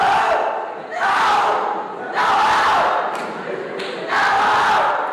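A man shouting four loud cries, each about a second long, with short gaps between them.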